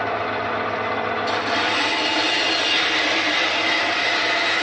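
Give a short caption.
Aldi Ferrex 10-inch bandsaw switched on and running with a steady hum.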